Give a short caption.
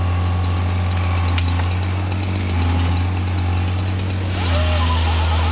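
Diesel engine of a tracked feller buncher running steadily under load.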